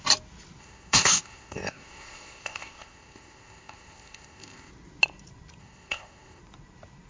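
Clinks and scrapes of a ladle, a metal pot and a bowl as soup is ladled out. There are a few separate knocks, a louder scrape a little over half a second in, and a sharp click about four and a half seconds in.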